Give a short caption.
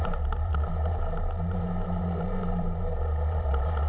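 Enduro motorcycle engine running continuously while the bike is ridden, loud and steady, with a heavy low rumble and scattered short clicks and clatter.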